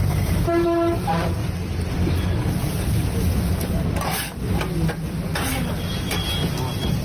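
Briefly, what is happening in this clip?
Kothu parotta being chopped on a flat iron griddle with metal spatula blades.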